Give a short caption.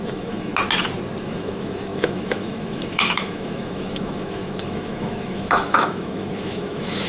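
A spoon clicking against a plastic tray and bowl as mango pieces are spooned onto ice cream.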